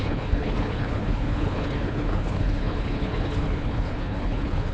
cologne, wdr arcade, rondell and ventilation
inside the wdr arcade, the sound of the rondell architecture and the ventilation. walk to the exit door
soundmap nrw: social ambiences and topographic field recordings